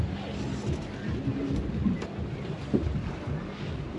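Wind rumbling on the microphone aboard a small boat, a steady low noise, with faint voices underneath.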